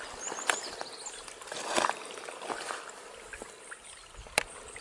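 A few separate footsteps on loose stones of a streambed, with a faint trickle of water beneath them.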